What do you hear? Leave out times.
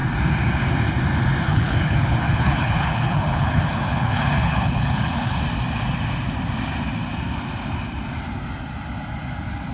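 Boeing 737-800 jet airliner's CFM56-7B turbofan engines running as it rolls out on the runway after landing.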